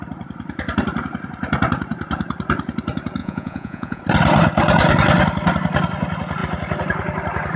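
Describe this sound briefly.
Two-wheel walking tractor's single-cylinder diesel engine chugging steadily under load as its cage wheels till muddy paddy soil.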